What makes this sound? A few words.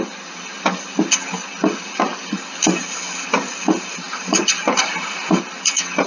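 computer clicks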